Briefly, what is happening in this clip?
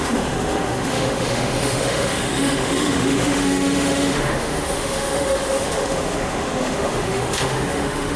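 Working noise on a ship's deck: a steady engine hum under wind and sea wash as the steel Smyth McIntyre sediment grab is brought aboard.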